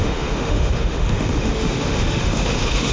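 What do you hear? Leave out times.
Miniature steam train running on its track, heard from aboard.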